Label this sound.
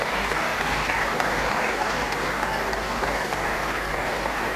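applause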